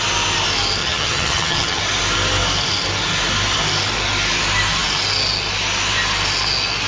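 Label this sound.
angle grinder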